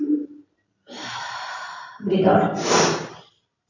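A woman breathing hard to catch her breath after a set of exercise reps. A short low hum comes near the start, then a long breath out about a second in, and a louder voiced sigh of breath around two and a half seconds in.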